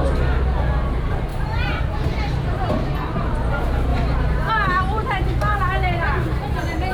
Walking in the market, Inside the market